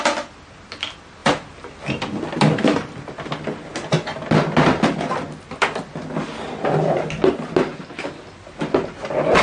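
Irregular clicks, knocks and rubbing from an HP OfficeJet Pro 9120e inkjet printer's plastic casing being handled on a desk.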